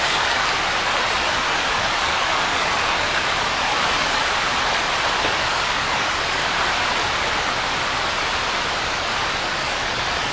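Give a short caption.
Steady rush of a shallow, rocky mountain river flowing over rocks, an even hiss with no distinct events.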